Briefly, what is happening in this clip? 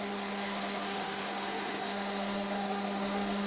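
A woodworking machine's electric motor runs steadily at constant speed, with a low hum and a faint high whine.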